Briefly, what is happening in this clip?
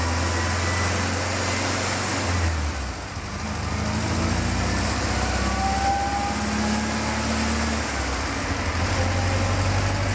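Supercharged air-cooled VW 1600 flat-four running under load on a chassis dyno, its revs climbing in long sweeps.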